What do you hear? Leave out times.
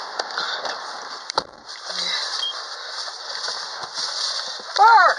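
Rustling and handling noise from a hand-held phone, over a steady hiss.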